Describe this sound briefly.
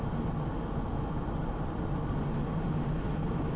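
Detroit Diesel 4-53 turbocharged two-stroke diesel running steadily at highway cruise, heard from inside the truck's cab with tyre and wind noise, as a constant drone with a low hum. It is running on propane injection alongside the diesel, running smoothly.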